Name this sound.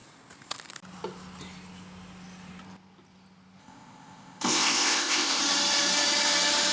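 blender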